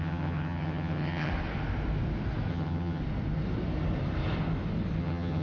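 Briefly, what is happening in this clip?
Jet airliner's engines running as it rolls down the runway for takeoff: a steady, loud rumble and roar.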